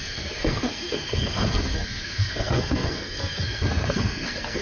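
Sea water lapping and slapping against an inflatable boat's side, with irregular low knocks and bumps.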